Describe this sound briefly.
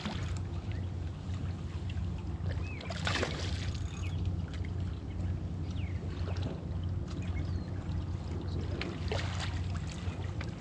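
River water sloshing and splashing against shoreline rocks as a hooked striped bass is worked to a landing net, with a few sharper splashes, over a steady low rumble.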